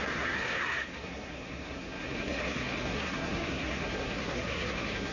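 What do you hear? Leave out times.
A 109-year-old belt-driven circular sawmill running under a steady engine drone.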